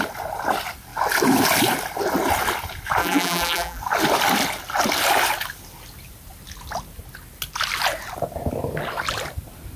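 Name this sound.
water splashing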